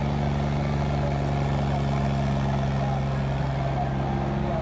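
John Deere tractor engine running under load in a tochan tractor tug-of-war, its revs held steady throughout.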